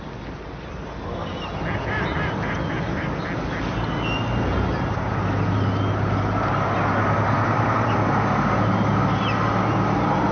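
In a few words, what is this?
boat engine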